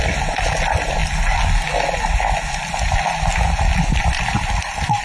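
Underwater ambience over a reef: a dense crackle of short clicks over a low rumble of moving water. Near the end come a few short tones that rise and fall in pitch.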